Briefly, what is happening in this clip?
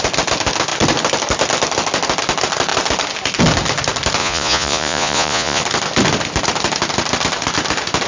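Batteria sanseverese: long chains of firecrackers laid on the ground going off in a dense, unbroken rattle of rapid bangs.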